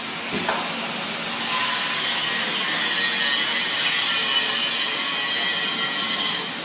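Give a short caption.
Paint-bucket heat transfer printing machine working: a faint steady hum.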